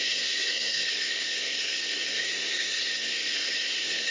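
Backpacking gas stove burner hissing steadily while it melts snow for water.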